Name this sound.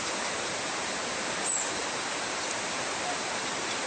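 bird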